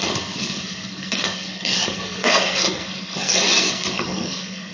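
A metal spoon stirring thick fried beans in a pot, scraping through them and knocking against the pot, with one sharp clink about two and a half seconds in.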